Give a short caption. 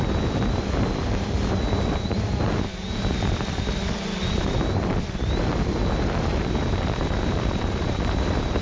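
A quadcopter drone's electric motors and propellers whir steadily and loudly, with a thin high whine.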